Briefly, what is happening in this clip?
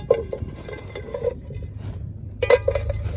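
Clatter of cookware.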